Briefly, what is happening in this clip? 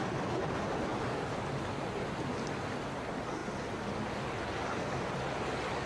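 Sea surf.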